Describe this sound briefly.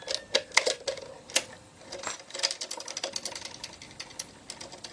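Irregular metallic clicks, ticks and taps of a wrench and fingers working the nuts, washers and ring lugs on the speaker-terminal posts of a Crown 2400 amplifier's steel chassis. A faint steady tone sits underneath.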